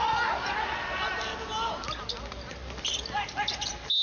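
Players shouting and calling out during a five-a-side football match, loudest in the first two seconds. In the second half come several sharp thuds of the ball being kicked on the hard court.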